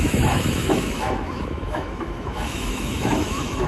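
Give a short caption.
D51 class steam locomotive No. 146 hissing steadily as it moves off slowly, with a few softer swells in the hiss.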